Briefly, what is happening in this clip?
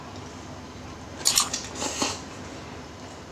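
A person eating at close range.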